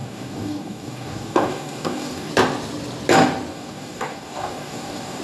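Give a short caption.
Wooden spatula stirring chicken pieces in a metal pot, with irregular knocks and scrapes against the pot, some leaving a short ring, over a steady frying sizzle.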